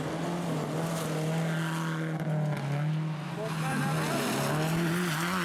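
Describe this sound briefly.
Rally cars on a gravel stage, three in turn, their engines revving hard and falling back repeatedly through gear changes and corners.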